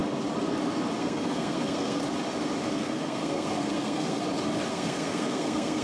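Vintage Lisbon number 28 electric tram running along its rails, a steady rattling rumble from the car with a constant low hum beneath it.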